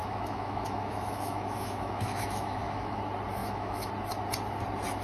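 Small carving knife shaving a wooden lure body, light scratchy cuts over a steady background hum, with a small tap about two seconds in.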